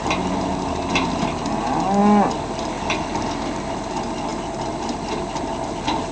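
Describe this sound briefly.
Tractor and Agmech widebody bale feeder running steadily while unrolling square-bale hay, with cattle mooing over it.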